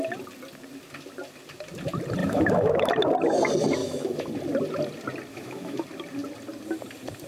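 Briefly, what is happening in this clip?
Scuba diver's regulator breathing underwater.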